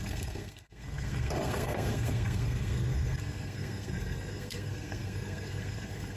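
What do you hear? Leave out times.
Sliced onions frying in hot oil in a small pan, a steady sizzle, with a few knocks and scrapes of the cooking spoon against the pan.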